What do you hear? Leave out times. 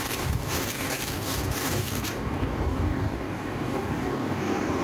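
Plastic packaging crinkling and crackling as parcels are handled and torn open, a dense run of small crackles and snaps.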